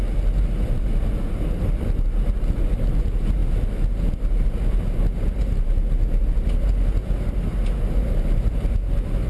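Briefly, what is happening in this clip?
Steady low rumble of a 2006 Ford F-150 driving on a dirt road, heard from inside the cab: engine and tyre noise together.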